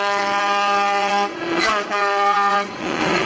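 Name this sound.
air horn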